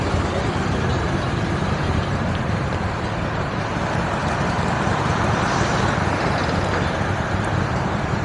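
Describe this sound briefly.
BMW R1250RT boxer-twin engine idling steadily, with city street traffic around it.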